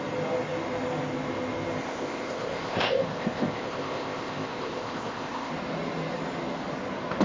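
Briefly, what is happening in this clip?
Cooling fans of a Dell PowerEdge 2950 server and the network gear beside it running steadily, a whir with a steady whine in it. A few sharp knocks are heard through it.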